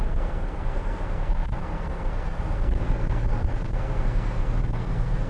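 Steady engine drone and road noise of a 2000 International Blue Bird school bus heard inside the cab while cruising in gear at about 2,500 rpm and 40 mph.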